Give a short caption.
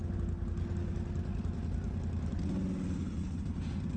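ATV (quad bike) engine running while ridden, the revs rising and falling several times.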